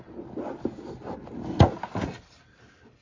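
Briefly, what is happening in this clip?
Cardboard packaging being handled: a box's insert tray is lifted out, with scattered scrapes, rubs and small knocks.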